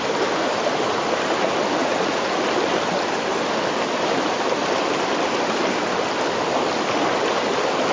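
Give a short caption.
Fast-flowing creek water rushing over rocks and riffles, a steady even rush.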